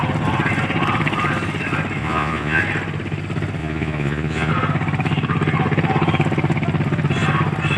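Marine engine idling steadily, with faint voices in the background.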